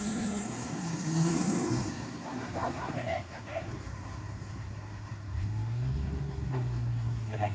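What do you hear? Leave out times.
Nissan Patrol GR Y60 4x4 engine revving hard under load in a deep mud rut.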